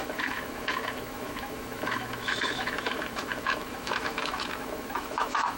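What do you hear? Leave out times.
Light clicks and taps of a small tool case being opened and a metal watch case opener handled inside it.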